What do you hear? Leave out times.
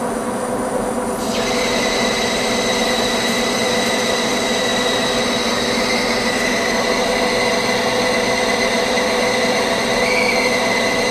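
Monarch engine lathe running under power, turning a 1045 steel shaft on its finishing cut: a steady geared whine and hum.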